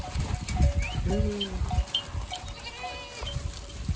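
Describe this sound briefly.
A flock of sheep and goats bleating.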